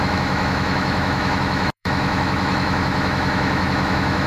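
Fire engine's engine idling steadily. About two seconds in, the sound cuts out completely for a split second.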